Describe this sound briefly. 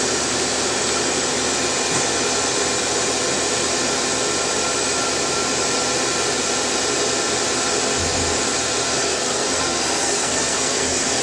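Hurco VM II vertical machining centre running its warm-up cycle: a steady mechanical whir with several constant tones in it, unchanging throughout.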